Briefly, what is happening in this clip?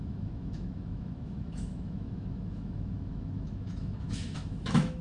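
Inside the driver's cab of an NS DDZ double-deck intercity train.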